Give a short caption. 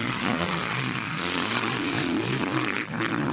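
Motocross bike engines revving hard through corners and jumps, the pitch climbing and dropping back again and again as the riders work the throttle.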